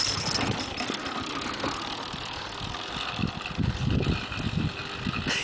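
A stock 60cc two-stroke engine on a motorized bicycle being pedal-started. It coughs and pops irregularly a few times around the middle without settling into a steady run, because it has sat unused.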